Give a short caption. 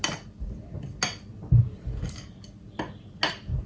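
Spoon stirring a thick yogurt and spice marinade in a ceramic bowl.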